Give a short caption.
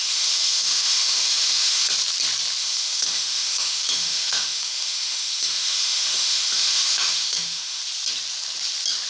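Chopped onions frying in hot mustard oil in a kadhai, sizzling steadily while a spatula stirs them, with many sharp clicks of the spatula against the pan.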